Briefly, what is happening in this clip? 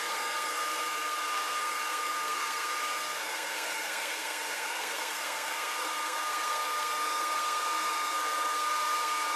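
Handheld hair dryer running steadily.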